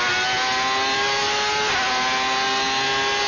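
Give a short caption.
Formula One car's engine heard onboard at high revs.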